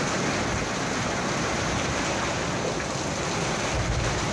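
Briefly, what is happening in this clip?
Torrential monsoon rain with strong wind: a steady hiss of the downpour.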